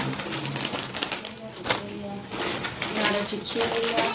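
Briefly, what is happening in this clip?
Plastic snack packets rustling and crackling as they are taken from a bag and handled, a string of short crisp noises.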